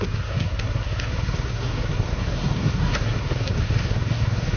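Engine of an open side-by-side utility vehicle running steadily as it drives along a dirt field edge: a constant low drone with a few light clicks and rattles.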